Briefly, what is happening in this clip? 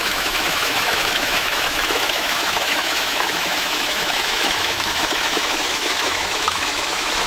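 A small waterfall spilling over rock, the water splashing steadily.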